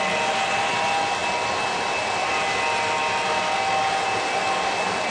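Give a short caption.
O-gauge model trains running on three-rail track: a steady rush of wheels rolling on rail, with thin, steady whining tones over it.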